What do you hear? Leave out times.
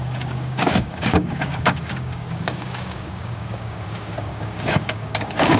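Scattered clicks and knocks of plastic and metal parts being handled under a car's dashboard, coming in three small clusters over a low steady hum.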